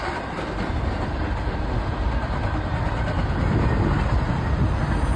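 Double-stack container freight train rolling past: a steady, loud rumble of the cars' steel wheels on the rails, heaviest in the low end.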